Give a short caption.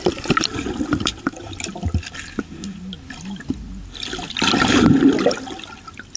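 Muffled underwater sound in a swimming pool.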